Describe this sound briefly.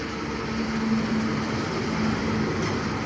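Diesel-electric locomotive, a KAI CC206, running close past at the head of a passenger train: a steady engine drone with a low hum over the rumble of wheels on rail, growing a little louder as it nears.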